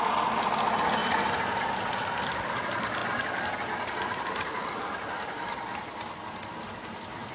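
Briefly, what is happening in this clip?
Heljan OO gauge Class 45 model's LokSound decoder playing the Legomanbiffo Sulzer diesel engine sound through its EM1 speaker as the train runs, with the model's wheels clicking over the rail joints.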